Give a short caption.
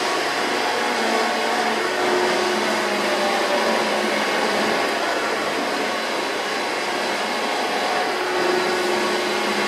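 Rosa RTSC 1000 surface grinder running.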